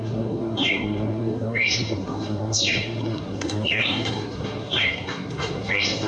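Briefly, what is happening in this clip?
Red-crested cardinal singing.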